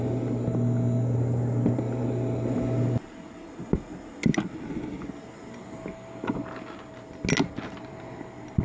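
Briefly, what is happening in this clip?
Stick vacuum running with a steady motor hum as it is pushed over carpet.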